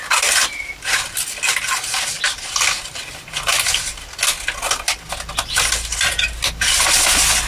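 Small scissors snipping into the folded paper pages of a book: irregular short, crisp cuts with paper rustling, the rustle getting steadier near the end as the book is handled.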